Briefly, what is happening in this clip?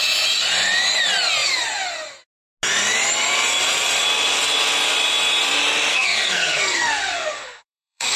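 Sliding compound miter saw crosscutting black walnut blocks: a high motor and blade whine that sags in pitch as the blade bites into the wood and recovers. Each of four cuts ends with a falling whine as the released blade winds down.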